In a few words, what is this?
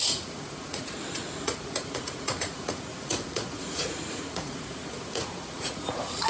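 clicks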